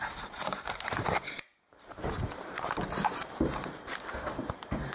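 Irregular crunching steps in snow mixed with handling noise on the camera, a string of short sharp clicks, with a brief break to silence about one and a half seconds in.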